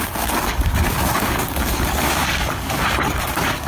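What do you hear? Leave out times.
Shuffling, crunching footsteps of several people walking on a dirt and gravel path, over a low rumble of wind on the microphone.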